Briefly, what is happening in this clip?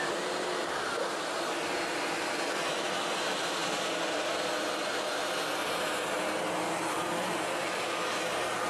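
Sebo Dart commercial upright vacuum with its ET1 power head running steadily over carpet.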